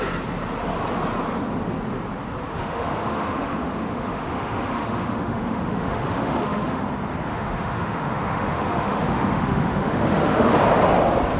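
A JR West 521 series four-car electric train rumbling away along the track, with a few clicks of wheels over rail joints at the start. A rushing noise swells near the end and is loudest just before it fades.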